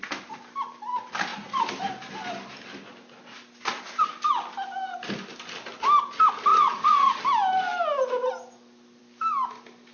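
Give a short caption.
Five-week-old German Shorthaired Pointer puppies whining and yelping in quick runs of high calls that slide down in pitch.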